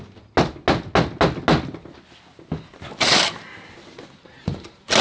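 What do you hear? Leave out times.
Knocking and banging on a camper trailer's door: a quick run of about six sharp knocks.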